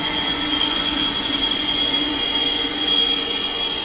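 A machine's steady high-pitched whine over a faint low hum.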